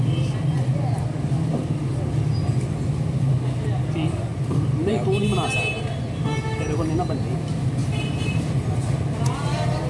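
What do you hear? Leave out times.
Busy street ambience.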